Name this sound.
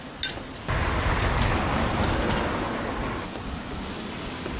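metal molds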